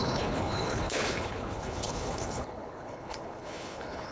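A single shot from a moderated air rifle about a second in, a sharp crack with a short tail, followed about a second later by a fainter knock.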